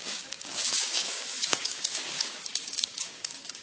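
Close rustling and rubbing with many small clicks and taps scattered through, like cloth or paper being handled right against the microphone.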